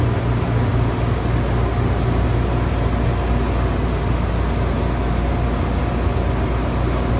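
A 52-inch generic hugger ceiling fan running steadily on medium speed, together with a room air conditioner running, giving a steady low hum under an even whoosh.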